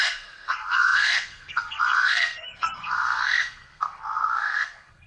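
A wild animal calling: five harsh, rasping calls in a row, each just under a second long and rising slightly in pitch.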